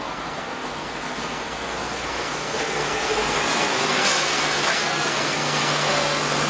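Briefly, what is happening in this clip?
SMRT CX-100 rubber-tyred light rail train pulling into the platform, growing louder, with a falling whine as it slows to a stop.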